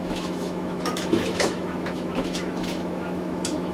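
Sharp knocks and a short scrape of kitchenware on a wooden counter about one and a half seconds in, with a lighter click near the end, over a steady low hum.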